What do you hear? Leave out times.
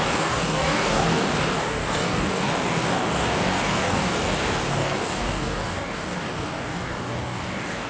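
Boeing 737 jet engines at takeoff thrust during the takeoff roll, liftoff and initial climb.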